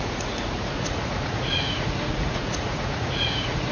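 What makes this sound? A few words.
blue jay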